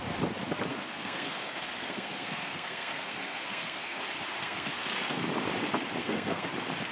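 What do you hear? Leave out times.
Steady hiss of a fountain's splashing water.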